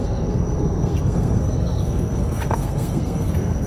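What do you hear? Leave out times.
Outdoor woodland ambience: a steady low rumble of background noise with a thin, steady high-pitched whine, and a few faint bird chirps.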